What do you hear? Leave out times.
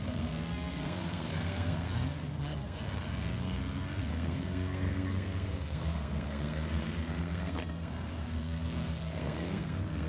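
Several demolition derby cars' engines revving and running at once, their pitches rising and falling over one another.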